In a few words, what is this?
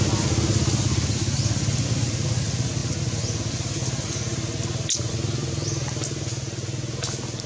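engine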